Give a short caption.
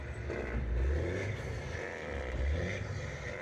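Big rig trucks driving past one after another, their engines running.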